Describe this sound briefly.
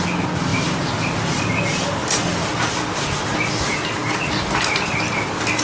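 Scattered clicks and rustles of hands handling the parts of an opened inkjet printer, over a run of small, quick chirps from a bird in the background.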